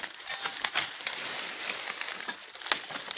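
Dry oil palm fronds and debris rustling and crackling, with scattered sharp clicks and snaps, the strongest about a second apart, as fronds are pruned and handled.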